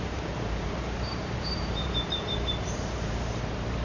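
Steady outdoor background noise with a few faint, high bird chirps in the middle, then a short hiss of an aerosol spray-paint can about three seconds in.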